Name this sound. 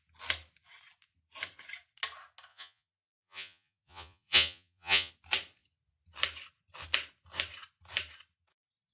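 sink tap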